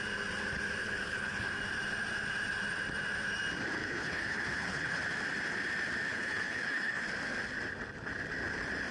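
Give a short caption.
Jump-plane engine drone with wind rushing past the open door.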